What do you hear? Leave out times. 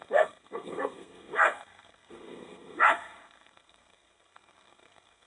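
A dog barking in short single barks.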